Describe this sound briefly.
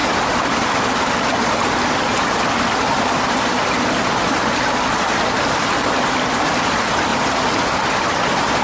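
Water running steadily down a tiered waterfall, an even, unbroken splashing rush.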